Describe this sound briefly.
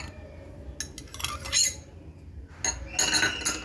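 A metal spoon clinking and tapping against a glass mixing bowl and small ceramic dishes as pieces of cut fruit are scraped and dropped in: scattered, irregular sharp clinks.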